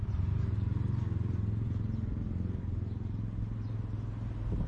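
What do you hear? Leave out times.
Street traffic passing close by.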